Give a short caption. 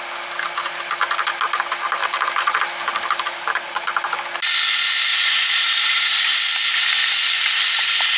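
A steel pick or blade scraping and prying a hardened insect nest of caked dust off the metal of an electric planer.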